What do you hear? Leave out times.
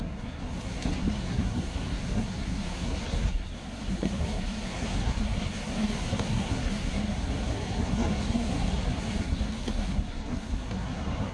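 Steady wind rush and low rumble buffeting the microphone of a camera moving with a bicycle racer at speed.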